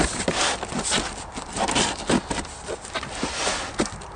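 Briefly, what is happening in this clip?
A metal spoon scraping and pushing through the packing tape along the top seam of a cardboard box, with irregular scratching and tearing of the tape.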